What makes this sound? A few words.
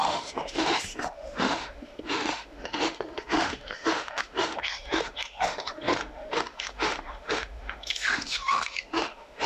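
eating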